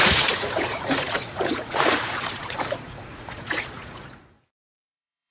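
Water splashing and sloshing, with a short falling whistle about half a second in, dying away in smaller splashes until it cuts to silence a little before the end.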